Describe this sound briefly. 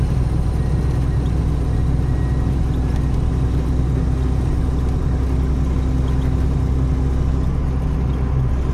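Tata 3118 truck's diesel engine running steadily at cruising speed, heard from inside the cab, with the even rush of tyres and road.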